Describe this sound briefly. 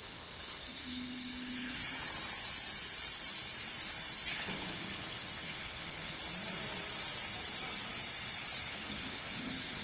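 Richpeace large-format automatic sewing machine running as its gantry head stitches a leather panel held in its clamped frame, heard as a steady high-pitched hiss over a faint mechanical hum.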